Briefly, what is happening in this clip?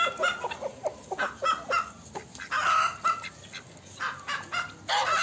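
Domestic hens clucking over and over, short calls coming in quick runs.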